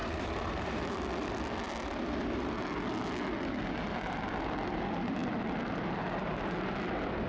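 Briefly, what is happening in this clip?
Rockwell B-1B Lancer's four General Electric F101 afterburning turbofans running at full afterburner on the takeoff run.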